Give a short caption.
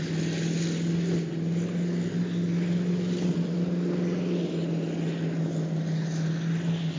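Cigarette 42 powerboat running fast.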